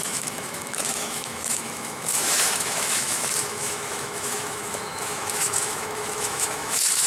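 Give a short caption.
Hand-digging in rocky soil with a digging tool and gloved hands: scattered scrapes, crunches and sharp clicks of the blade and fingers against dirt and stones.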